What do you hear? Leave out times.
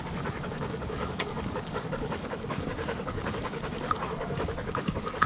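A dog panting steadily, close to the microphone.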